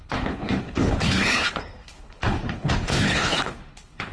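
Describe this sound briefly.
Cordless 20-volt power driver with a long socket extension backing out body-panel bolts on a race car, one bolt after another. It makes four short runs, each a whine rising in pitch, with short pauses between them.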